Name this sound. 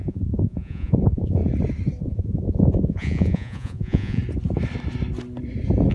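footsteps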